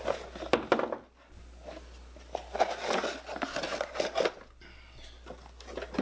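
Rustling of thin plastic wrapping and packaging, with scattered knocks and clicks as a boxed sound machine and its parts are unpacked and set on a table.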